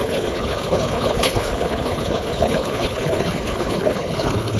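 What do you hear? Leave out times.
Water pump running steadily, a constant mechanical drone with water rushing out of its outlet pipe.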